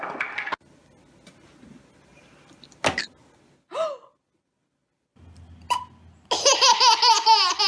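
Giant wooden blocks clattering as a tower falls, ending about half a second in; a short falling vocal sound midway; then a baby laughing in a run of rapid, high giggles near the end, the loudest sound.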